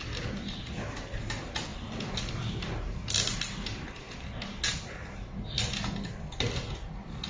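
Hands handling fiber cables and a cable tie inside the plastic base of a dome fiber optic splice closure: scattered small plastic clicks and rustling, with a quick run of sharper clicks a little over three seconds in and single clicks near five and six seconds.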